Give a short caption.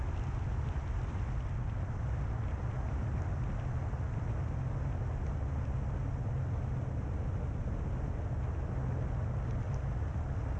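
Airflow of a hang glider in flight buffeting a wing-mounted camera's microphone: a loud, steady rumble of wind noise.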